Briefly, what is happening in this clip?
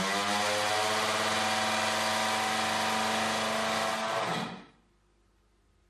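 Small electric kitchen grinder running in long pulses, grinding eggshells into powder.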